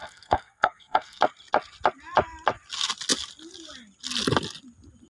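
Knife chopping jackfruit on a wooden board: about ten even strokes, roughly three a second, followed by two short rustling scrapes before the sound cuts off.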